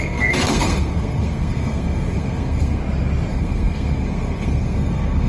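Moscow metro train running, heard from inside the carriage: a steady low rumble, with one short loud clunk less than a second in.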